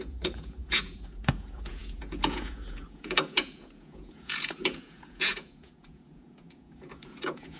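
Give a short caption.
Plastic and rubber parts of a skid steer's joystick being handled and fitted by hand.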